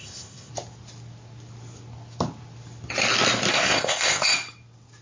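Small hard objects clinking and rattling as they are handled on a crafting table: two faint clicks, then a burst of clatter lasting about a second and a half, starting about three seconds in.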